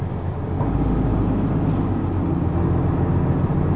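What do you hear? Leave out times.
Isuzu Erga (PKG-LV234N2) city bus's six-cylinder diesel engine and running gear under way, heard from inside the cabin.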